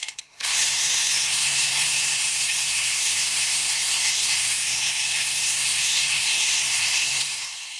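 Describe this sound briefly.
Miya Epoch 700 electric fishing reel: its motor runs in short bursts that wind down in pitch as it stops.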